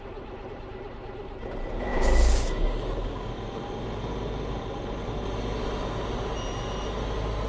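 Diesel engine of a 2007 Challenger MT765B tracked tractor, heard from inside the cab just after starting. It builds up over the first couple of seconds, with a louder surge and a hiss about two seconds in, then runs steadily, starting and running well.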